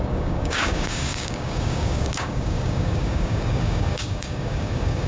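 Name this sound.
clicks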